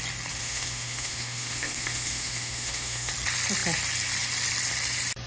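Mahi fillet strips sizzling in hot avocado oil in a nonstick pan, with light clicks of tongs against the pan as the pieces are flipped. The sizzle drops suddenly near the end.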